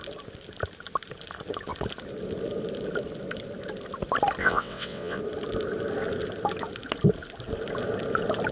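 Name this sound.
water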